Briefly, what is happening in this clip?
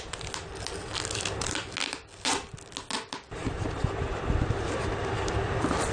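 Packing tape and cardboard being torn off a small parcel by hand.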